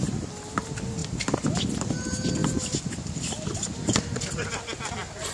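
Basketball bouncing on an outdoor hard court as players dribble, in irregular sharp knocks, with a few short squeaks of sneakers on the court surface.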